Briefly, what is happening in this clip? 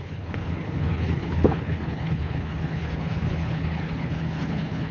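The 2014 Nissan Titan's V8 engine idling with a steady low hum.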